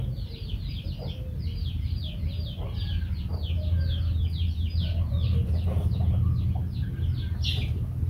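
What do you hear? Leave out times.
Chicks peeping continuously.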